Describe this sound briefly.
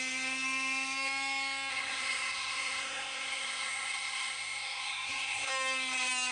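Parkside 20V cordless oscillating multitool running with a steady buzz as its blade plunge-cuts into a wooden board.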